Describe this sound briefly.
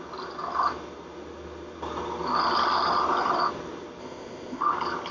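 Vertical milling machine spindle running with a steady hum while a small hand-held part is pressed against the bit again and again to deburr its drilled holes, giving about eight short scraping cuts.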